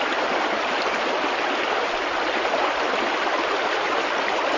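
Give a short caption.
Small stream pouring over rocks in a little cascade: a steady rush of splashing water.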